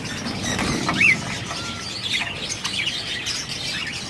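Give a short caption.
A flock of caged budgerigars chirping and chattering in short, scattered calls, one rising chirp standing out, with occasional wing flapping.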